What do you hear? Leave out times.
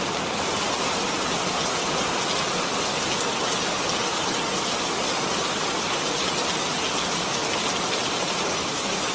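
Steady rain falling, an even hiss with faint individual drop ticks, unchanging throughout.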